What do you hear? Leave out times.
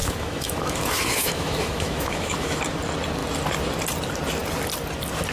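Close-miked eating sounds: chewing of rice and fish curry, with fingers mixing rice into the gravy on the plates.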